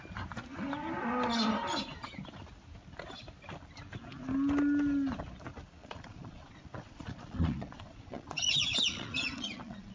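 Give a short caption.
Cattle mooing several times.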